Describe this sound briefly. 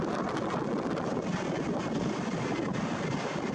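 Steady rushing noise of wind buffeting the camera microphone, mixed with the wash of surf.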